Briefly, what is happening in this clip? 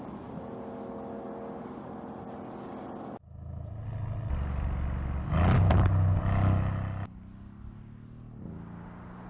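Twin-turbocharged 4.0-litre V8 engines and exhausts of a Mercedes-AMG E63 and a 2020 Audi RS6 Avant, heard in a string of cut-together driving clips.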